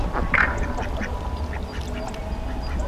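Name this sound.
animal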